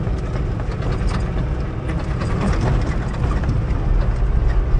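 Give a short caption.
Engine of an old four-wheel-drive heard from inside the cab, running as it drives slowly over rough dirt, with the body and loose gear rattling and knocking.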